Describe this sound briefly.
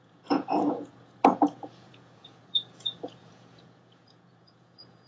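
A hand handling and sliding across sheets of paper: scattered short rustles and taps at irregular moments, over a faint steady electrical hum.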